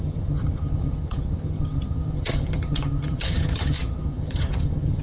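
Scattered light clicks and taps of long acrylic fingernails against a small metal chain bracelet with blue beads and its clasp as it is handled and laid out flat, about half a dozen clicks over a steady low hum.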